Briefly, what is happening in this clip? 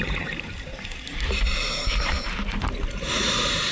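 A scuba diver breathing underwater through a regulator.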